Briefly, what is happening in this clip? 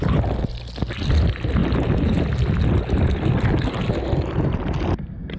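Handling noise from a handheld camera.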